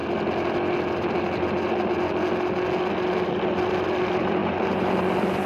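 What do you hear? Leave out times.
Motorcycle engine running steadily at cruising speed while riding, under a continuous rush of wind noise on the microphone.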